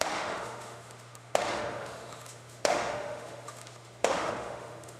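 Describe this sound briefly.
Sledgehammer blows on a silo wall: about ten heavy strikes, in groups of two or three, each ringing out after the hit.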